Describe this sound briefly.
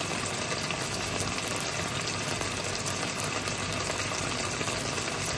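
Chilli-paste sauce bubbling and sizzling in a pan of stir-fried clams and basil: a steady crackling simmer over a low hum.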